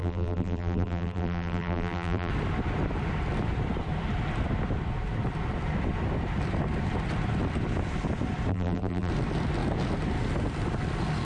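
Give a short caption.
Steady wind noise rushing over a bicycle-mounted camera's microphone at racing speed, with a continuous low rumble beneath.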